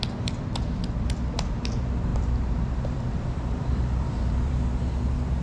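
A steady low rumble, with a quick run of about ten sharp clicks, about four a second, that stops a little over one and a half seconds in.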